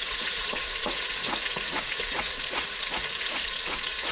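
Chicken sizzling as it browns in hot oil in an Instant Pot on sauté mode, a steady hiss. Over it a chef's knife chops celery on a wooden cutting board, a few sharp taps at first, then about two to three a second.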